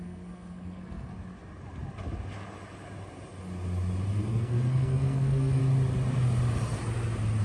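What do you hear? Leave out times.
A car engine pulling through deep floodwater over a steady wash of water noise.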